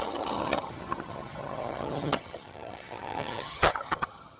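Skateboard wheels rolling on concrete, with a loud, sharp clack of the board striking concrete about four seconds in, followed by a few lighter clicks.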